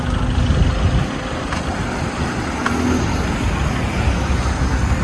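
Road traffic: cars and pickup trucks going by with a steady low engine rumble.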